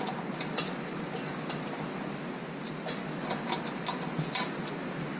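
Scissors snipping through a thin plastic protective bag over the top of a motorcycle fork tube: a scattering of small, irregular clicks, the loudest near the end.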